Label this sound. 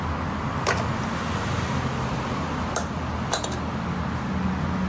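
traffic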